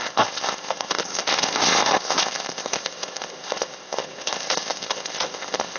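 Packing tape being cut and peeled off a cardboard box: irregular crackles, scrapes and short tearing sounds of tape and cardboard, busiest about one and a half seconds in.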